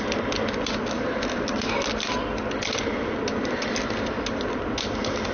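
Mirror cube's plastic layers clicking as they are turned quickly through a move sequence, with irregular clicks several times a second.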